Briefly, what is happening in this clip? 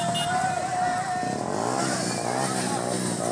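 Motorcycle engines running as motorbikes ride slowly through a dense crowd, with many voices shouting over them.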